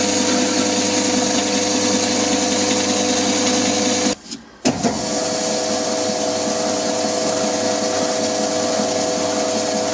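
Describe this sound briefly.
A benchtop metal lathe with a 750 W motor runs steadily, its motor and gearing giving a constant whine over a hiss.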